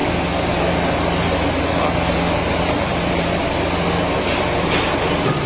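Large steel dhokla steam machine running: a loud, steady rushing noise with a constant low hum underneath.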